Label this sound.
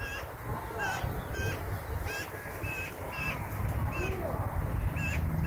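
bird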